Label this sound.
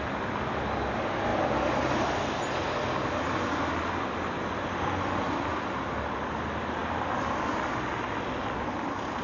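road traffic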